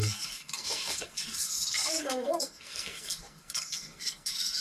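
Metal spoons clinking and scraping against stainless steel bowls and cups while people eat, in many short, irregular clicks.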